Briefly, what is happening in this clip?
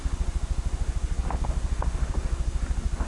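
Steady low hum with a fast, even pulsing, with a few faint taps and scrapes as a cardboard gift box is handled and pulled open.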